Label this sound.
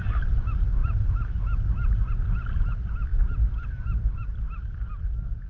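bird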